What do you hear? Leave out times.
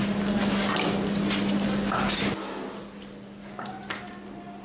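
Eating sounds.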